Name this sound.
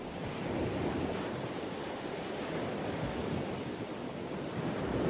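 ocean waves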